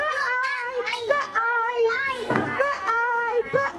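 Children talking, their high young voices following one another with hardly a pause.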